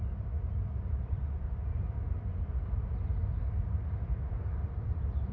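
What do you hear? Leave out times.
Steady low rumble of wind on an outdoor microphone.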